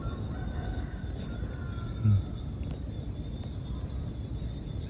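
Insects chirring in a steady high drone over a faint low outdoor rumble, with one brief low vocal hum about two seconds in.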